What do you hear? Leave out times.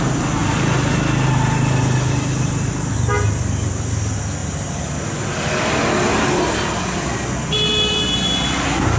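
Steady background road-traffic noise.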